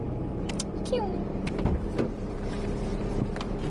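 Car engine idling steadily, with a few sharp knocks around the middle.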